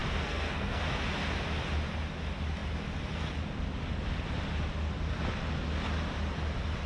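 HADAG harbour ferry underway: the engine's low, pulsing drone under wind buffeting the microphone and water rushing along the hull.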